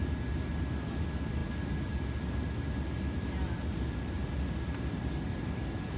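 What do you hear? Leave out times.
Steady in-flight cabin noise of an Embraer E195 heard from a window seat beside the wing-mounted GE CF34 turbofan: an even, low rumble of engine and airflow, with a thin, steady whistle above it.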